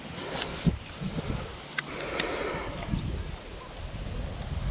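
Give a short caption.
Wind buffeting the microphone as an uneven low rumble, with a few short, sharp clicks scattered through.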